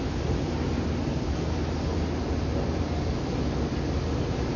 Soundscapes > Urban
Toronto Pearson Airport Ambience, 3am, Escalator, Quiet Drone - Toronto, ON